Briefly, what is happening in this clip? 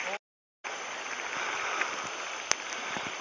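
River current running steadily, with a few sharp clicks.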